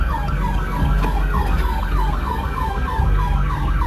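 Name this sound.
police siren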